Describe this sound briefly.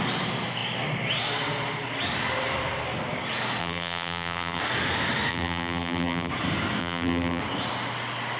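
Radio-controlled off-road buggies running laps on a dirt track: high motor whines rise again and again as the cars accelerate, over a steady hiss.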